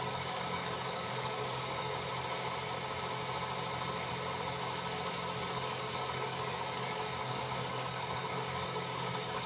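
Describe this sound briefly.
Metal lathe running steadily while a cutting tool takes a cut across the inner face of a 1/8-scale brake drum.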